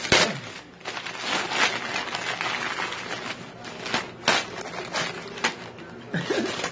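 Christmas wrapping paper being torn open and crumpled by hand: irregular rips and crinkling rustles.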